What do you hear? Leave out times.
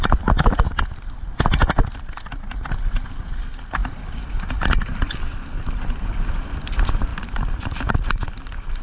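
Mountain bike riding fast down a rough gravel trail: a steady rumble of tyres on loose stones, with frequent irregular knocks and rattles as the bike hits bumps and roots.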